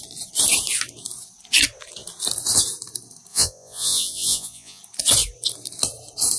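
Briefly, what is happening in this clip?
Glossy slime being worked by hand: irregular sticky crackles and sharp pops, with a couple of longer, denser squelching stretches.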